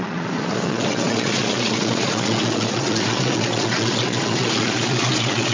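Kitchen tap running in a spray onto a stainless steel sink while an octopus tentacle is rinsed and rubbed by hand under the stream, the water starting about half a second in and running steadily.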